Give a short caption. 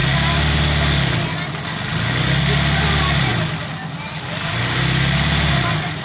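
Electric sewing machine stitching embroidery on fabric held in a hoop.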